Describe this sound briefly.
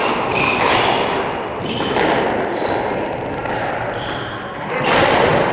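Squash rally.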